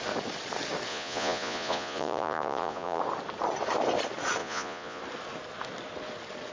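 BMX bike's tyres rolling on rough asphalt: a steady hiss with scattered light clicks, swelling louder twice, about two and four seconds in.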